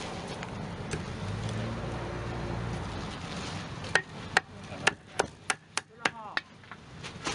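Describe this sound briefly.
Steel cleaver chopping grilled chicken on a thick wooden chopping block.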